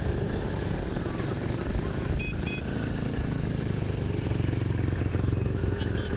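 A line of old sidecar motorcycles riding slowly past one after another, their engines making a fast, low pulsing beat that grows a little louder near the end.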